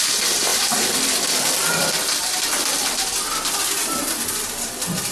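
Chopped onions sizzling in a hot black kadai with the gas flame off, the hiss slowly fading as the pan cools. A few short, faint calls sound in the background.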